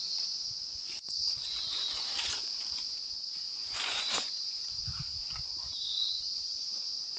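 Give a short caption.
Insects droning steadily on one high note.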